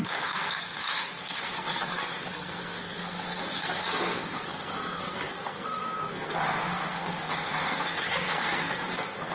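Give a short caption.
Caterpillar tracked excavator's diesel engine running steadily while its bucket tears down a brick building, with repeated loud crashes and crunches of breaking brick, wood and debris.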